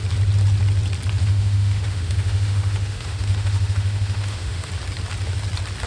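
Rain pattering and dripping, with scattered ticks of drops over a steady low rumble from EMD GP60 diesel locomotives on the approaching train.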